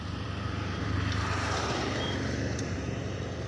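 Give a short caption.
Wind rushing over the microphone and road rumble while riding a bicycle on a paved road.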